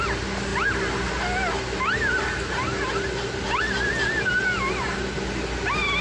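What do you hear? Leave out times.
Shih Tzu squeaks and whines during whelping: a string of short, high-pitched, rising-and-falling cries.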